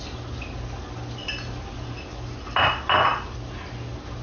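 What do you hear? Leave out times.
Metal kitchen utensil clinking against a baking pan and plate as oven-baked bacon is moved. A few light clinks.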